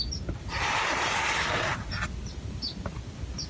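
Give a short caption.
Two rushes of hiss-like noise.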